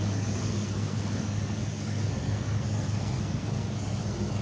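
A steady low mechanical drone, a constant hum with a hiss over it, unbroken throughout.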